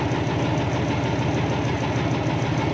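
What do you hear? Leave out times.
Backhoe's diesel engine idling steadily, heard from inside the cab.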